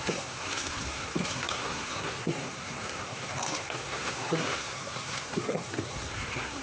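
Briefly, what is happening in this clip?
Bornean pygmy elephants wallowing in a muddy river: water splashing and sloshing in small, irregular bursts over a steady background hiss.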